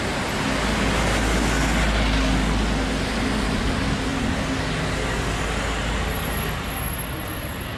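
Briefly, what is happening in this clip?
A motor vehicle drives past on a street.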